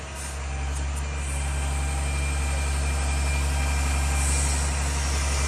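International 4400 bucket truck's diesel engine running steadily with a deep hum, driving the hydraulics of the Terex Hi-Ranger aerial lift as the boom is lowered. A thin, steady high whine sits over the hum.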